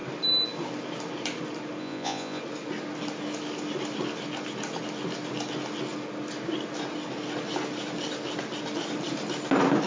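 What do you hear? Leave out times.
Wire whisk beating egg, sugar and flour batter in a glass bowl, clinking rapidly against the glass.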